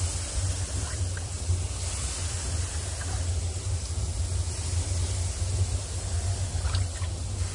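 Water poured by hand from a galvanized bucket into a metal kettle through its lid opening, in a few small pours and drips, over a steady low rumble and hiss.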